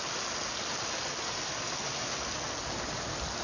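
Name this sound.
rain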